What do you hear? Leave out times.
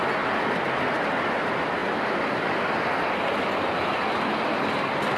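Ride-on miniature railway train rolling along its track: a loud, steady noise of wheels running on the rails.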